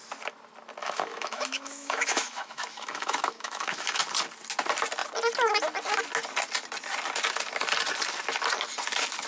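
A cardboard shipping box being opened by hand: flaps pulled apart, with rustling and crinkling of the plastic packaging inside. It is a rapid run of small crackles and snaps that starts sparse and gets busier after the first couple of seconds.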